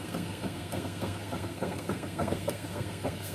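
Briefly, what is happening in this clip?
Wire whisk beating thin crepe batter in a glass bowl: a quick, steady run of light ticks and scrapes against the glass.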